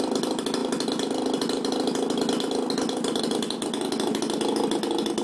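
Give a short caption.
AGM 30cc two-stroke petrol model-aircraft engine turning the propeller of an RC P-47, running steadily on the ground with small rises and falls in speed. It is the engine's first run, and it runs very smooth.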